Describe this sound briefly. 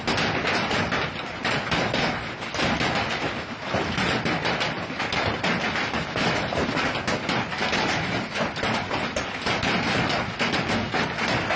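Hailstorm: hailstones falling hard in a dense, continuous clatter of impacts on hard surfaces.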